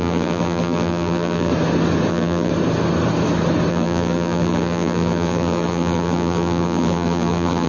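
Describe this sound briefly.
Yanmar AW70GV combine harvester running under load while cutting and threshing rice: its diesel engine and threshing machinery make a loud, even drone with a steady hum.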